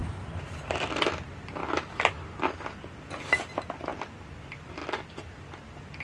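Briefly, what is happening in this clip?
Chewing a mouthful of raw cornstarch.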